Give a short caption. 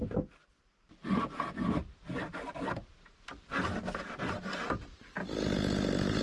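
Old wooden boards knock and clatter as they are laid on a platform frame.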